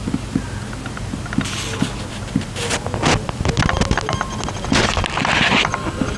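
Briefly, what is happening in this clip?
Irregular handling noise.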